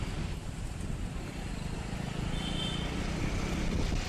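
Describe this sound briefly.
Town road traffic: vehicles idling and passing around a bus stand.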